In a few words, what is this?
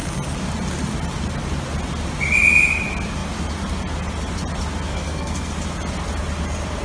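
train engine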